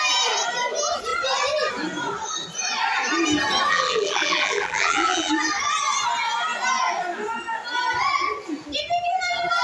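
Many children's voices shouting and calling over one another without a pause, a steady hubbub of young spectators in a hall.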